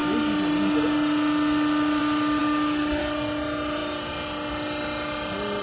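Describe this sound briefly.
Vertical hydraulic clothing baler's electric motor and hydraulic pump running with a steady hum.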